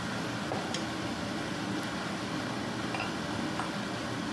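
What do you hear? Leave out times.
Steady hum of a ventilation fan, with a few light metal clicks as a camshaft and its timing gear are set into a VW Type 1 engine case half.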